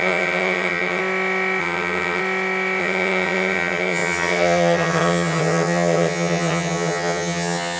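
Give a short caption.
Juicer motor driving a homemade disc sander, running with a steady whine.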